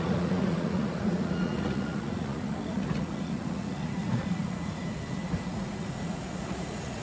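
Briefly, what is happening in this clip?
Stainless-steel streamlined passenger cars rolling past at close range.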